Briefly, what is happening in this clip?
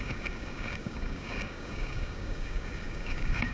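Steady rush of a fast-flowing river, running high after rain, spilling over a weir. Sharp knocks and clicks from handling the fishing rod come through several times.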